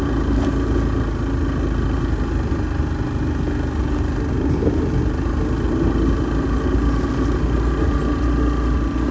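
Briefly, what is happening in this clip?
A vehicle engine running steadily, an even low rumble that holds the same pitch throughout.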